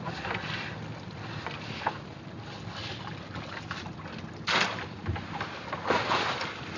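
Seawater splashing and dripping as a wet fishing net trap is hauled by hand into a small boat, with a few louder splashes in the second half, over wind on the microphone.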